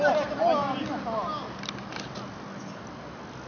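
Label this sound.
voices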